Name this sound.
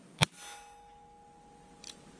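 gunshot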